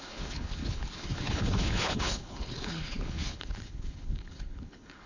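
Rustling and handling noise as a fishing landing net with a bream in it is pulled in and handled, over a low rumble of wind on the microphone. A louder, rougher rustle comes about one and a half seconds in.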